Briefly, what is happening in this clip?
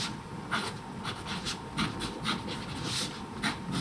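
TWSBI Eco fountain pen with a 1.1 mm steel stub nib writing on notebook paper: soft, irregular scratches and ticks as the nib forms letters and lifts between strokes.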